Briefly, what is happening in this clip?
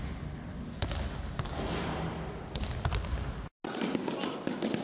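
Basketball bouncing on a hardwood gym floor, a string of sharp knocks over a low rumble of the camera being handled.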